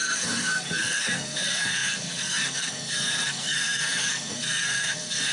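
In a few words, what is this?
wire brush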